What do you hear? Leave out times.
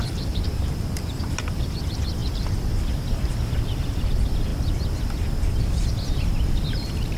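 Water splashing and sloshing as a carp is handled in a landing net in shallow lake water.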